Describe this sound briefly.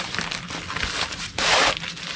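Plastic packaging crinkling and rustling as a rolled diamond painting canvas is handled and pulled from its bag.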